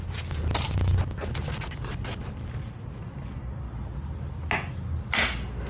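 A few sharp clicks and knocks, about half a second in and three more near the end, as a ratchet and socket are forced against the stuck drain piece of a Toyota Tacoma's oil filter housing cap to break it loose.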